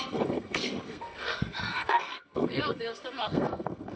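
Kicks landing on a Muay Thai kick shield held by a trainer: two sharp slaps about a second and a half apart, among voices and short vocal sounds.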